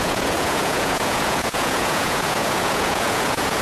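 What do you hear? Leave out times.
Light aircraft in flight, heard from a tail-mounted camera: a steady rush of wind and engine noise on the final approach.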